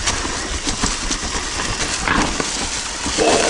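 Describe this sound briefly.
Mountain bike being ridden along a dirt trail: tyres running over the ground, with the bike's chain and frame rattling and clattering over bumps and wind rumbling on the camera microphone.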